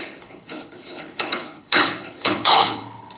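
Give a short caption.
Metal clinks and knocks of a sliding panel saw's reverse-threaded arbor nut, flange and blade being taken off by hand during a blade change.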